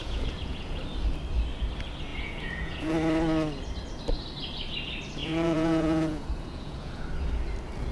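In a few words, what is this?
insect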